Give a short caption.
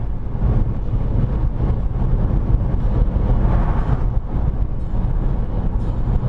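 Car driving at steady speed, heard from inside the cabin: a continuous low rumble of engine and tyres on the road.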